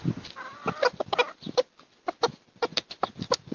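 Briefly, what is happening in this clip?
Silkie chickens feeding, heard faintly: a few soft clucks among many short, sharp taps of beaks pecking food from a plastic tub.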